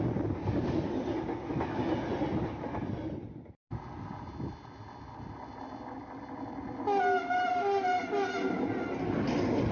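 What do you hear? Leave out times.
Passing trains in several short cuts: an electric locomotive approaching with a steady rumble of wheels on the rails.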